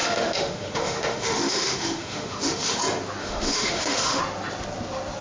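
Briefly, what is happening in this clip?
A utensil scraping and knocking against a metal karahi as chicken karahi is stirred to mix in chopped coriander.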